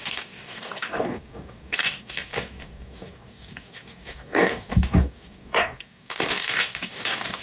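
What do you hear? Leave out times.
Baked, dyed gym chalk being crushed, crumbling in irregular crunches and crackles, with a few sharper, louder cracks between softer, flaky crumbling.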